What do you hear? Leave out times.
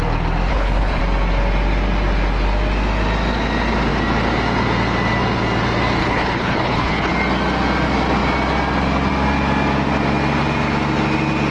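Heavy engine of a truck-mounted tree spade running as the truck drives off.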